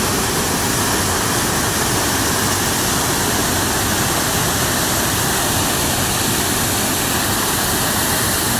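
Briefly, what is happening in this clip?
Waterfall pouring onto rocks: the steady, unchanging rush of falling water.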